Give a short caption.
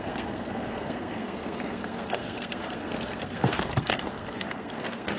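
Mountain bike rolling along a dirt trail.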